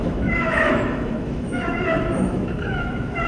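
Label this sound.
voice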